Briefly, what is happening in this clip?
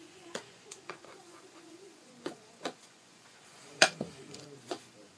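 Long tweezers clicking and tapping against a plastic tarantula enclosure and its contents: a string of sharp, separate clicks, about eight in all.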